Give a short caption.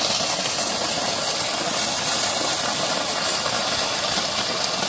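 Waterfall pouring over a cliff edge.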